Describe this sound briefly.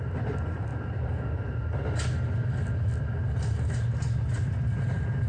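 Interior sound of a JR Kyushu KiHa 125 diesel railcar under way: a steady low rumble of the diesel engine and wheels on the rails, with occasional sharp clicks and clacks from the running gear.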